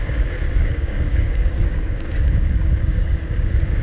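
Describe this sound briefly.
Wind rumbling steadily on the microphone of a camera moving along a park path with an electric unicycle, under a steady hum. A few faint bird chirps and a few brief clicks come through.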